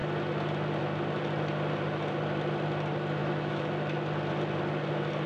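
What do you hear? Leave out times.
LeBlond engine lathe running under power while the tool takes a cut along a steel shaft, turning the hex corners off the stock; a steady machine hum and cutting noise.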